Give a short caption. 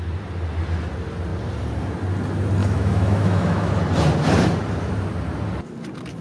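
A steady low hum with scattered knocks.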